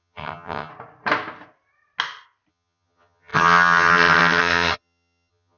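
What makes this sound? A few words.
mixer grinder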